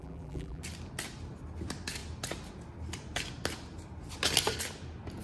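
Tarot cards being shuffled and handled: a run of light, irregular card snaps and clicks, with a quick cluster about four seconds in.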